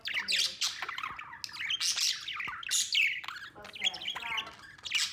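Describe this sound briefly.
Budgerigar warbling and chattering almost without pause, a fast run of shifting chirps and harsh squawky notes.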